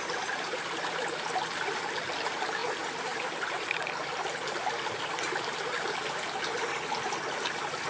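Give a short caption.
Shallow stream steadily trickling over rocks.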